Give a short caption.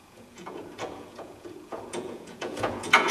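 Light plastic clicks and knocks as a replacement filter is fitted onto its hinge inside a VESDA-E VEP aspirating smoke detector, with the aspirator fan stopped while the filter is out.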